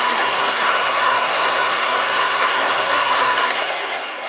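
Metal lathe running with a steady whine, the drill already withdrawn from the steel shaft so no cut is being taken. About three and a half seconds in the motor is switched off and the machine winds down.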